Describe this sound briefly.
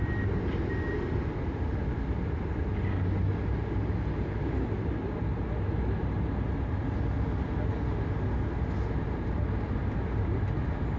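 Steady drone of heavy diesel engines from a semi-truck and scrap-yard machinery running.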